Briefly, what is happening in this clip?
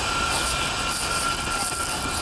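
A steady mechanical whine holding one high pitch over a constant hiss, with a few light clicks.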